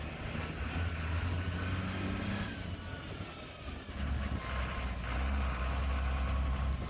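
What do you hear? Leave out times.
Diesel engine of a 1999 Sterling LT8511 tandem-axle dump truck driving, its note rising and falling as it moves off and turns.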